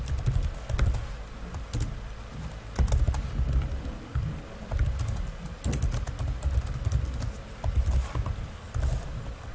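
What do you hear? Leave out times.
Typing on a computer keyboard: irregular runs of key clicks, with a low rumble underneath.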